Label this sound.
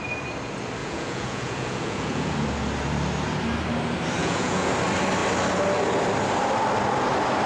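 traffic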